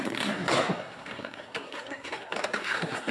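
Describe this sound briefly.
Crinkling and rustling of plastic and foil card-pack wrapping being handled, in irregular bursts.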